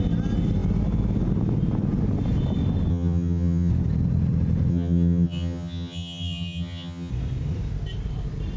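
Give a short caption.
Motorcycle engine and wind noise while riding in traffic, loud and low.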